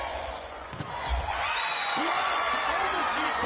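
Volleyball rally in an indoor arena: a sharp hit of the ball about half a second in, then the crowd and players' voices get louder and stay loud, with shoes squeaking on the hardwood court.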